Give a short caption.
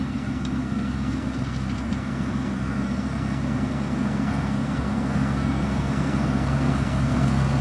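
JCB backhoe loader's diesel engine running hard as the front bucket pushes gravel.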